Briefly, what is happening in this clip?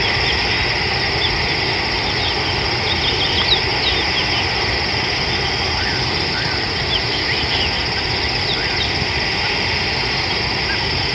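Steady high-pitched insect chorus with short bird chirps scattered through it.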